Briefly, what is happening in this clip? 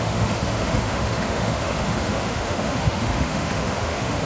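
Water gushing uncontrolled from a fire hydrant knocked off by a vehicle: a loud, steady rush of high-pressure spray shooting up and falling back onto the pavement.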